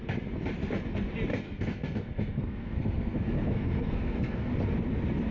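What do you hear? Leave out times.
Rajdhani Express passenger train running at speed, heard from an open coach doorway: a steady rumble and wind rush with wheels clicking over the rail joints.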